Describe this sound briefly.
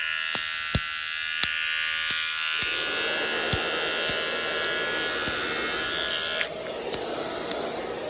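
Electric hair clippers buzzing steadily, with frequent sharp clicks over the buzz.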